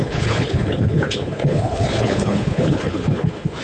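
Strong gale-force wind blowing over a sailboat, heard from inside the cabin, with irregular knocks and rattles from the hull and fittings.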